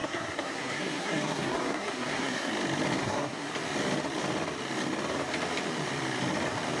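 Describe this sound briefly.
Johnson outboard motor running in a test tank, freshly started, its speed rising and falling unevenly.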